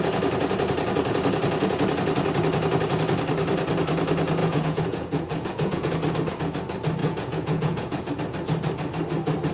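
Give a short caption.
CNY E900 computerised embroidery machine stitching a design.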